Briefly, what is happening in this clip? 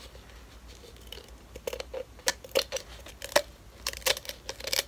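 Close-miked ASMR sounds: a run of sharp, irregular clicks and crackles, with short gaps between them.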